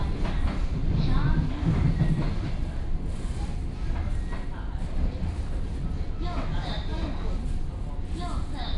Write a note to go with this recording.
Coastal Line (TRA), from Longjing Station station to Shalu Station